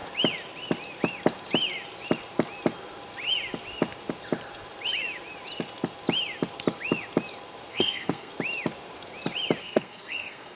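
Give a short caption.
Magellanic woodpecker pecking at a tree trunk.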